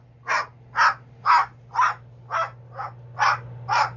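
Moluccan cockatoo giving a run of short, harsh, crow-like squawks, about two a second, very evenly spaced.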